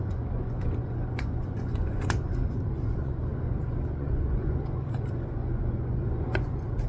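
A few small, sharp clicks and snips, about three, as the tag is worked off a velvet scrunchie, over a steady low hum.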